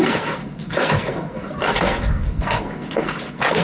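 Light knocks and taps, about eight of them at uneven intervals, over a quiet background.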